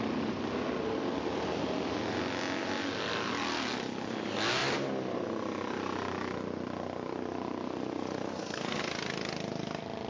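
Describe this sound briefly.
Vintage DKW two-stroke racing motorcycles running past one after another, their engines rising and falling in pitch as they accelerate and go by.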